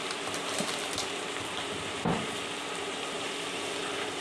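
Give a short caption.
Chopped tomatoes and onions sizzling in a pot with oil and spices, with small crackles throughout.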